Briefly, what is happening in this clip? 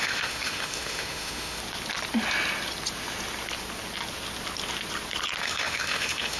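A dog crunching carrot pieces eaten from a hand, in runs of short crisp bites.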